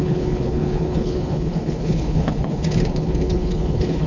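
Airbus A319 cabin noise from a window seat near the wing while the aircraft moves on the runway: a steady jet engine hum over a low rumble, with a few short clicks and rattles from about halfway through.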